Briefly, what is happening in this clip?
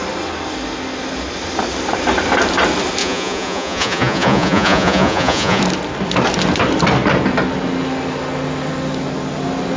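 Cat 330 excavator on a Timberking feller-buncher undercarriage at work, its diesel engine running steadily.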